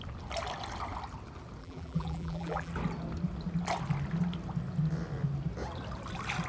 Xiyu Township, Penghu County - In the fishing port
In the fishing port, Windy
Zoom H6 + Rode NT4